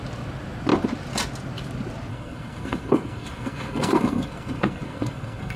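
A handful of short, sharp knocks and clicks, scattered unevenly over a steady low background. The first, about half a second in, is the loudest.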